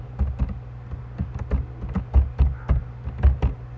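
Typing on a computer keyboard: a quick, irregular run of keystrokes that stops near the end.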